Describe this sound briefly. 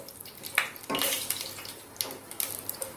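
Whole spices (bay leaf, dried red chillies, cumin seeds and cardamom) sizzling and crackling with irregular pops in hot mustard oil, while a wooden spatula stirs and scrapes them around the pan.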